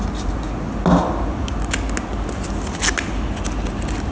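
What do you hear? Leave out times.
Hands handling feather badminton shuttlecocks and their packaging: scattered light clicks and taps.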